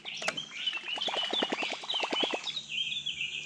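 Small birds chirping in rapid repeated notes, with a quick run of ticks, about ten a second, through the middle.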